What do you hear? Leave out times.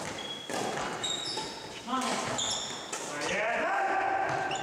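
Badminton doubles play in a sports hall: sneakers squeaking and thudding on the wooden floor and racquets striking the shuttlecock.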